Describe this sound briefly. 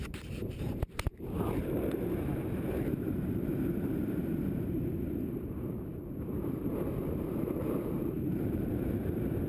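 Strong mountain wind buffeting the camera microphone, a steady low rumble.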